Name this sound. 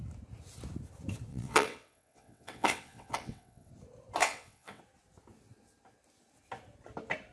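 steering shaft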